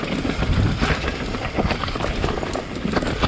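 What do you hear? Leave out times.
YT mountain bike riding down a rough, rocky trail: tyres crunching over rocks, with constant clattering and knocking from the chain, frame and suspension on each hit, and wind on the microphone.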